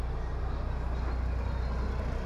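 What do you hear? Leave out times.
Steady low rumble of vehicle engines and traffic.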